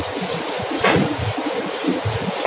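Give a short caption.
A whiteboard duster rubbing across a whiteboard.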